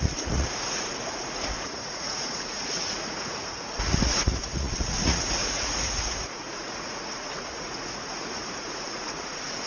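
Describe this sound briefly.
Whitewater rushing around a kayak running river rapids.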